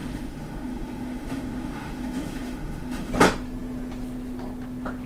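Small handling sounds at a craft table, with ink bottles and an alcohol-ink stamper being picked up and set down: one sharp tap about three and a half seconds in and a few faint clicks, over a steady low hum.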